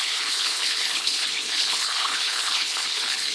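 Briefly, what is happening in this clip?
Fresh curry leaves sizzling in hot oil in a wok with mustard seeds, cumin and dried red chillies: a steady, loud hiss of a tadka (spice tempering), with a spatula stirring through it.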